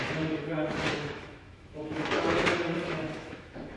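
Modern kitchen drawers being slid open and pushed shut, with a few sharp knocks, under a voice talking.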